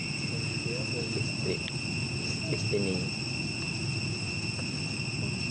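Steady, high-pitched drone of an insect chorus, unbroken throughout, with a single short tick about one and a half seconds in.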